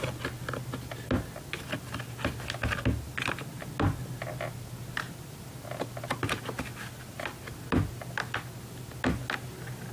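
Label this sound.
laundry basket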